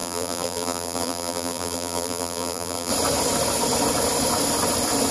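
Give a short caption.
Electric fuel pump (Aeromotive Stealth 340) running steadily, driving a venturi jet pump that moves kerosene out of a bucket, with a continuous hiss of the liquid streaming into a gallon jug.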